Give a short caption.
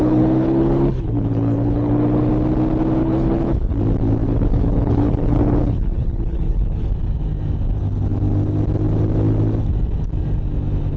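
Yamaha TDM 900's parallel-twin engine heard from on the bike while riding.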